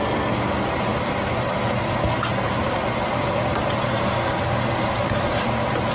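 Vegetables sizzling steadily in a hot stainless steel wok, with a few sharp clicks of a wooden spoon against the pan as they are stirred.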